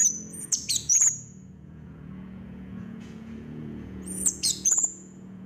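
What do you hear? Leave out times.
Orange-headed thrush singing: a few scattered phrases of whistles and trills.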